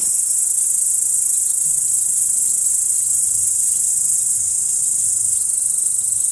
Seliste crickets and birds
evening crickets and bird sounds
Pärnumaa, Estonia, 18 July